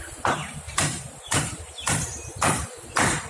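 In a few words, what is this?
hammer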